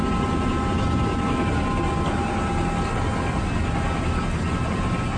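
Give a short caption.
Steady rumbling background noise of a large machine-shop floor.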